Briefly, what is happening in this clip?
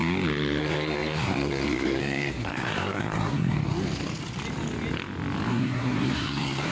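Several motocross dirt-bike engines revving hard as the bikes race round the track, their pitch rising and falling again and again as riders open and close the throttle.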